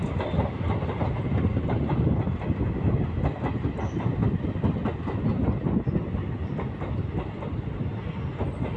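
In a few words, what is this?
train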